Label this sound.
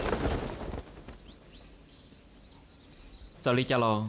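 sound effects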